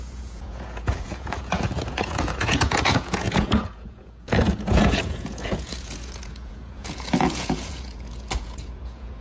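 Plastic wrapping and cardboard packaging crinkling and rustling as a vinyl figure is unpacked by hand: irregular crackles that are loudest from about one and a half to five and a half seconds in, with a couple of shorter bursts near the end.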